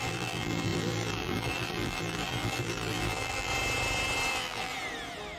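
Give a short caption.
Electric Panasonic hand mixer running steadily, its beaters whipping creamed margarine, sugar and egg batter in a glass bowl.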